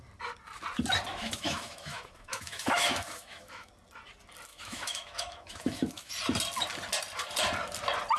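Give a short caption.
Two dogs meeting and scuffling, with irregular barks and panting in short bursts.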